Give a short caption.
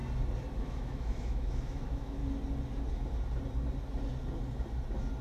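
Freight train of coal hopper cars rolling past at a steady pace: a continuous low rumble of steel wheels on the rails.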